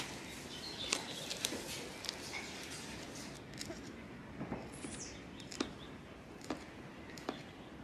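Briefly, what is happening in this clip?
Plastic crates being handled: sharp clacks and knocks of the red plastic crate and its crate lid, with the rustle of foam net sheeting pressed in by hand.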